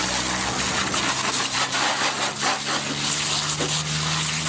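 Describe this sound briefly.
High-pressure washer jet hissing as it sprays down the body and wheels of a Suzuki Jimny, with a steady hum underneath.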